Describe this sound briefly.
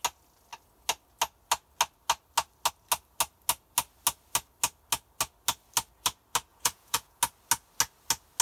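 Hammer driving nails into wooden planks.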